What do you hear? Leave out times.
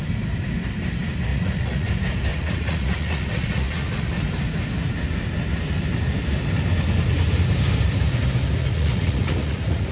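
Freight train cars rolling past close by: a steady heavy rumble of steel wheels on the rails, with repeated clicks of wheels over rail joints.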